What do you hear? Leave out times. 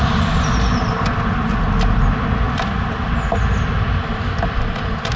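Blue tits giving a few short, high, thin calls that slide down in pitch, with scattered light clicks and taps. A steady low rumble runs beneath and is the loudest part.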